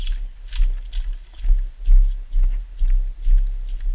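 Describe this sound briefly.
Footsteps and jostling gear on a body-worn camera while a player moves over muddy ground, with irregular low thumps throughout.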